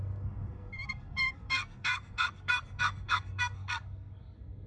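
A series of about ten turkey yelps, roughly three a second, starting about half a second in, the first few softer and the rest louder.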